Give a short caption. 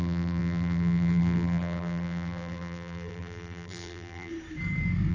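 Diesel dump truck engine running as the truck-and-trailer rig pulls forward.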